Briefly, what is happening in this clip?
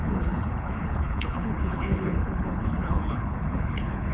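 Distant shouts and calls of players and spectators on an open football pitch over a low steady rumble, with a few sharp knocks.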